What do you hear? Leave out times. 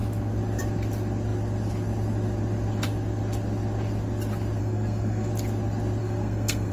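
Close-miked eating: wet chewing and mouth clicks as chow mein noodles and rice are eaten, with a plastic fork working through the food on the plate.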